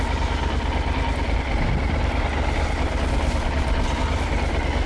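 A motorcycle engine idling as a steady low rumble, mixed with wind buffeting the microphone.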